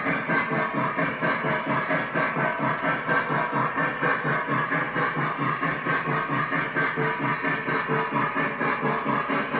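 Lionel O-gauge Milwaukee Road S3 steam locomotive running, its onboard sound system giving steady chuffing at about four chuffs a second over a continuous steam hiss.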